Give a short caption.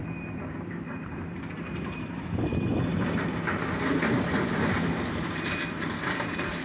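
Tracked demolition excavator at work in building rubble: its diesel engine running steadily under a continuous clatter and crunch of sheet metal, concrete and debris being grabbed and dragged by the bucket.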